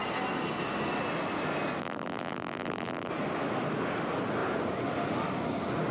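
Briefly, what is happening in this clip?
Twin Rolls-Royce Tay turbofan engines of a Fokker 100 jetliner at takeoff climb power, a steady loud rushing jet noise.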